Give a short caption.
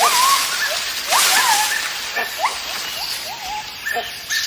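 White-handed gibbon calling.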